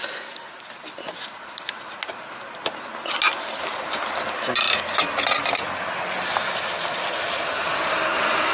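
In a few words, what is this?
tools on metal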